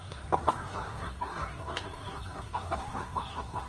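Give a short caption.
Chickens clucking.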